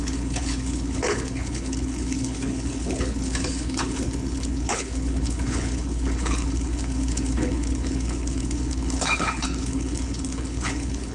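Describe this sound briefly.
Food sizzling on a flat-top griddle over a steady low hum, with scattered sharp clinks and scrapes of a metal spatula on the griddle and the serving plates.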